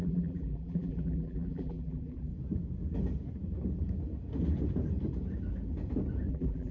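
Electric train running on the track, heard from inside the front cab: a steady low rumble with irregular clacks of the wheels on the rails.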